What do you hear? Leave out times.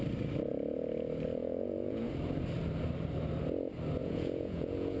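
KTM 350 EXC-F dirt bike's single-cylinder four-stroke engine being ridden off-road, revving up and down continuously as the throttle is worked.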